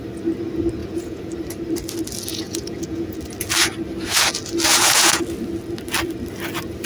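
Calico kitten grooming herself right by the microphone: about five short, scratchy rasps in the second half, irregularly spaced, one lasting about half a second.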